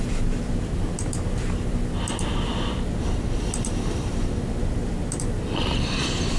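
Computer mouse clicking a few times, several of them quick double clicks, with two short soft brushing sounds between them.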